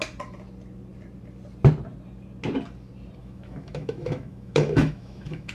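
Plastic salad chopper parts knocking and clattering on a countertop as they are handled, a few sharp knocks with the loudest about one and a half seconds in, over a faint steady hum.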